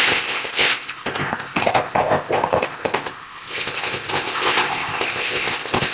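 Plastic instant-noodle packet crinkling and crackling as it is handled, with light knocks of plastic containers. A steadier hiss with small clicks takes over in the second half.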